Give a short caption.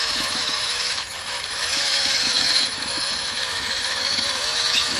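WPL B36 Ural 4320 6x6 RC truck's electric motor and gear drivetrain whining and grinding as it crawls through mud. The pitch rises and falls with the throttle, with a few brief drops where the throttle eases off.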